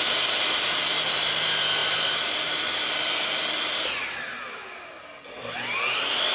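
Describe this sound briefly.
Makita sliding mitre saw spinning up with a rising whine and cutting across a board to a set half depth for a cross lap.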